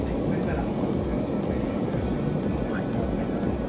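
Tabletop gas burner running under a pot of miso broth, a low steady rush of the flame as the broth heats. Faint voices sound behind it.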